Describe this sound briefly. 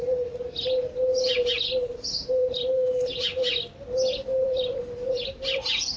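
Small birds chirping and tweeting, many short calls in quick succession, over a steady, slightly wavering hum.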